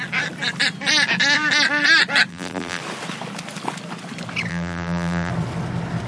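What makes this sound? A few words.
seabirds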